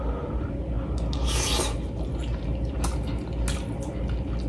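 Close-up chewing of a mouthful of rice and stew, soft and wet, with a few faint mouth clicks in the second half.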